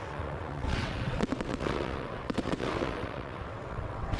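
Aerial fireworks bursting in the sky: two quick clusters of sharp cracks, several in each, about a second apart, with a fainter crack near the end.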